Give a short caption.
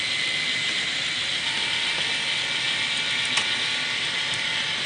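Model trains running on the layout: a steady whir of small locomotive motors and metal wheels rolling on track, with a thin high whine and a few light clicks.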